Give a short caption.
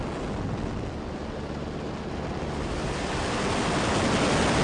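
Weight-shift microlight trike's engine and propeller running steadily, mixed with heavy wind rushing over the microphone.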